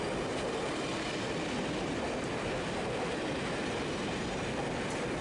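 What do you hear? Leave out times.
Heritage passenger coaches of an arriving train rolling past along the platform.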